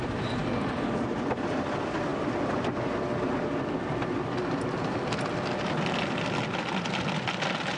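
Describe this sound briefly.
Automatic car wash heard from inside the pickup's cab: soft-cloth curtains and spinning brushes slapping and rubbing over the glass and body while water sprays on. A steady, loud wash of noise.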